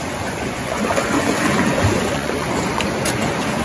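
Sea surf washing against the rocks: a steady wash of water noise.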